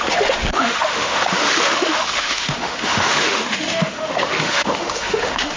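Legs wading through deep swamp water, the water sloshing and splashing in uneven surges with each stride, strongest about one and a half seconds in and again a little later.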